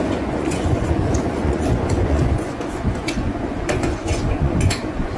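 Eating sounds: a fork clicking lightly against a steel plate several times, scattered irregularly, over low knocks and handling noise from the plates and table.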